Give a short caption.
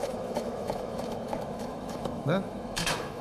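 Chef's knife slicing a cucumber into thin julienne strips on a wooden cutting board.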